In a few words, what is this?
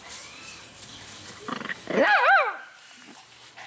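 dog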